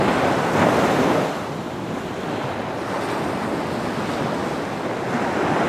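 Ocean surf: a wave washes in right at the start, then settles into a steady, quieter wash of water.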